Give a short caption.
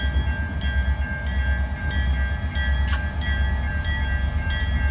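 Railroad crossing bells ringing in a steady, rapid repeating pattern over a low rumble.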